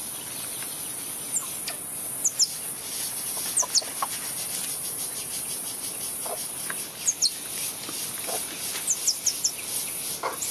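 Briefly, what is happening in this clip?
Squirrel monkeys chirping: many short, high calls that slide down in pitch, over a steady high insect hiss.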